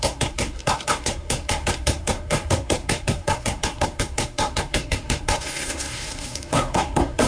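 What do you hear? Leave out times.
A metal spoon-shaped meat pounder striking a veal scaloppine through parchment paper on a wooden cutting board, flattening it thin.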